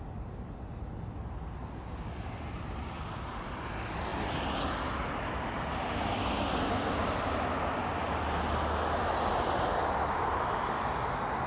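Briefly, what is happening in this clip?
Road traffic ambience.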